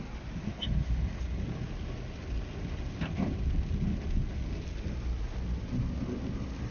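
A car driving on rain-soaked roads, heard from inside the cabin: a steady low rumble of engine and tyres on the wet road.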